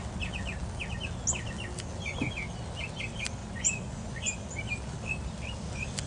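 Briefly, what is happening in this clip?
Large flock of blackbirds calling: many short chattering call notes overlapping, with scattered sharper high notes.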